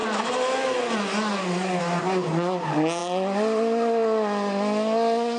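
Peugeot 208 rally car's engine at high revs, its pitch falling as the car slows into a hairpin bend about halfway through, then climbing again as it accelerates out of the turn.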